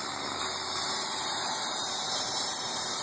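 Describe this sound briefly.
Align T-Rex 450 Sport electric RC helicopter hovering: a steady high-pitched whine from its electric motor and drive gears, mixed with the whoosh of the spinning rotor blades.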